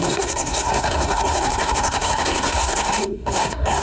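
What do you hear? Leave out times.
Paintbrush scrubbing pastel chalk onto the side of an HO scale model boxcar.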